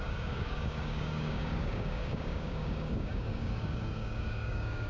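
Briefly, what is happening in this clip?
Suzuki V-Strom 650 XT's V-twin engine running on the move, its pitch rising and falling as it accelerates and shifts gears, over a steady rush of noise.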